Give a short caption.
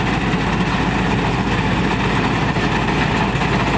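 Combine harvester running while cutting rice: a steady engine and machinery drone that grows gradually louder as the machine draws nearer.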